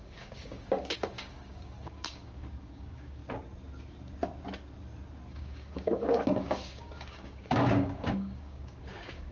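Plastic flush-mechanism parts being handled inside a toilet cistern: scattered clicks and knocks of plastic, building to two louder clatters in the second half, the last the loudest.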